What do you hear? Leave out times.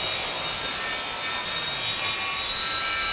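Craftsman miter saw switched on, its blade spinning up with a rising whine and running loud and steady while cutting a small piece of PVC pipe.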